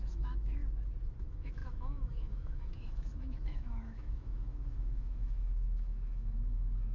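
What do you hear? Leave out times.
Car interior noise from a slowly driven car: a steady, heavy low rumble of engine and road, with faint voices talking at times.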